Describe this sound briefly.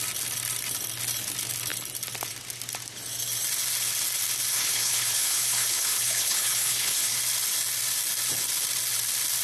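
Grain pouring from a spout into a model rail car: a steady hiss of running grain over a low steady hum.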